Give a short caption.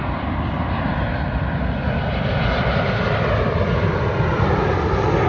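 Boeing 737-800's CFM56-7B turbofan engines on landing approach, a rumble and hiss building steadily louder as the airliner closes in low overhead, with faint tones slowly sliding in pitch through the jet noise.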